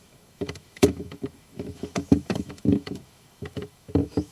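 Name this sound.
screwdriver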